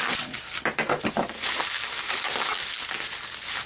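Clear plastic wrapping crinkling and crackling as it is pulled off a coin capsule by hand, a busy run of small crackles.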